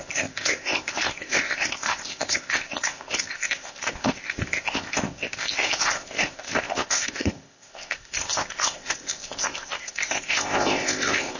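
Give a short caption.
Close-miked chewing of crispy air-fried makchang (grilled intestine), a dense irregular run of wet crunches and mouth clicks.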